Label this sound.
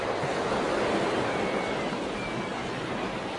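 sea waves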